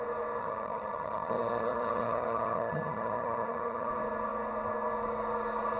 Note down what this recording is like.
tram pole at Trokantero station, (Sony PCM D50, DIY stereo contact mics)